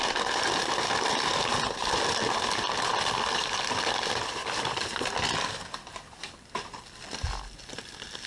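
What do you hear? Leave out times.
Newspaper wrapping being crumpled and torn off a small parcel by hand.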